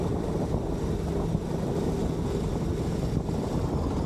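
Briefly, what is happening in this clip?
Motorcycle engine running under way, with wind rushing past.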